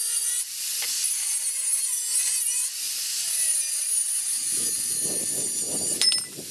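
Corded angle grinder cutting galvanized square steel tube with a cut-off disc: a steady high hiss of the disc biting the metal over a constant motor whine. For a couple of seconds near the end the cut grows rougher and heavier, with a few sharp clicks.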